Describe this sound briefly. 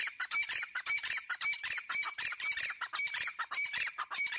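Grey francolins calling.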